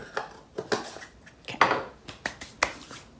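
Makeup containers and tools being handled and set down on a counter: an irregular run of light clicks, taps and clatter.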